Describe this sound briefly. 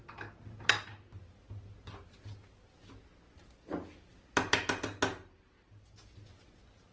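Metal clinks and knocks of a homemade flat steel wrench against a brass nut clamped in a steel bench vise, as the tool is fitted and worked to loosen the nut. Scattered single knocks.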